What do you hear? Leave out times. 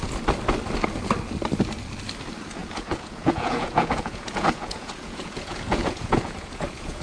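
Mountain bike rattling and clattering over a rough trail: a quick, irregular run of knocks from the wheels, chain and frame, over a low rumble.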